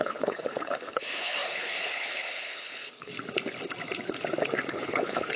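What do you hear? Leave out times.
Scuba diver breathing through a regulator underwater.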